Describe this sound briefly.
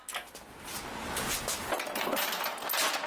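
Repeated metal clanks, knocks and chain clinks as a Harbor Freight 1-ton shop crane and its steel lifting chains, holding a heavy air compressor, are handled and its jack is pumped.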